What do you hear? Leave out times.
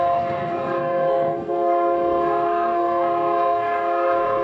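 Air horn of a Union Pacific GE AC6000CW locomotive sounding several notes at once as the train nears a grade crossing. There are three long blasts, a short one.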